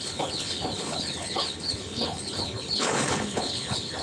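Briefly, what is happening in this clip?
Chickens clucking around a farmyard, with constant high chirping in the background.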